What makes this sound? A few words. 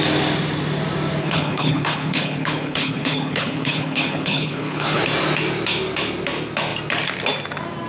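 hammer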